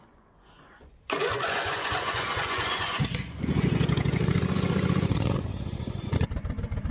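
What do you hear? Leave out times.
Small riding-mower engines in a run of abruptly cut clips.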